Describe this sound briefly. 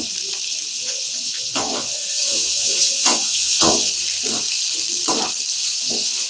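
Sliced onions, tomato and green chillies sizzling in hot mustard oil in a non-stick kadai, a steady hiss, while a wooden spatula stirs them, scraping and knocking against the pan at irregular moments.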